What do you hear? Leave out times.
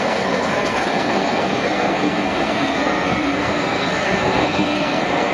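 Steam locomotive approaching, its sound growing steadily louder.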